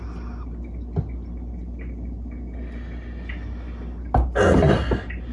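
A few faint clicks and knocks of kitchen items being handled on a counter, then a man clearing his throat near the end.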